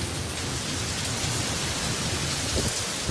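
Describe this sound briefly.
Hurricane Zeta's heavy rain pouring down steadily, driven by gusting wind through the trees, the rush swelling and easing in waves.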